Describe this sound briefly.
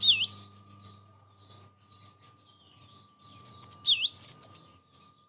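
Cinereous tit singing.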